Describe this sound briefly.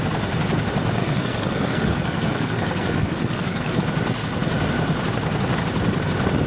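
Large tandem-rotor helicopter running with its rotors turning, giving steady rotor noise with a thin, high turbine whine over it.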